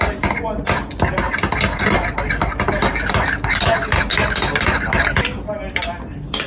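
Metal spoon stirring in a small ceramic dish, mixing whole grain mustard and mayonnaise: a quick run of clinks and scrapes against the dish that thins out about five and a half seconds in.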